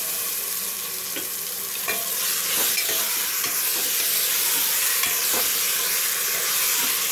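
Raw mutton pieces sizzling in hot oil with sautéed onions and ginger-garlic paste in an aluminium pressure cooker, stirred with a metal spatula that scrapes and knocks the pot now and then. The sizzle grows louder about two seconds in.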